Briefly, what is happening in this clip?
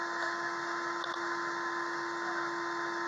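Steady cabin hum of an Airbus A320-232 taxiing with its engines at idle, with two even tones running through it. A few sharp clicks cut in.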